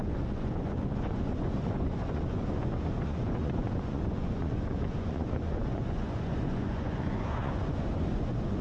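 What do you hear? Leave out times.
Steady low rumble of a car driving on the road: tyre and wind noise, unchanging throughout.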